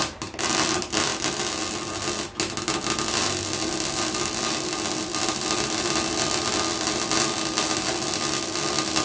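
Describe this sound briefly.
Welding arc crackling and hissing as a bead is run along a cracked ATV exhaust pipe.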